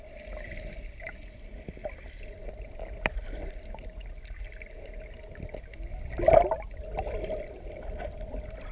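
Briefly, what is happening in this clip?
Water sloshing and gurgling around a handheld waterproof camera held just under and at the sea surface while snorkeling, over a steady hum, with scattered clicks and knocks of handling.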